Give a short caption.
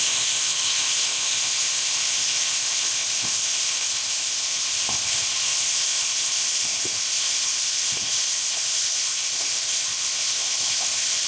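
Chopped onion, carrot and pepper sizzling steadily in oil in a frying pan.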